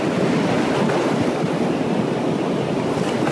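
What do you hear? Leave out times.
Surf washing steadily onto a sand beach.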